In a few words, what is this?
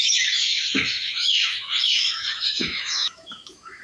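birds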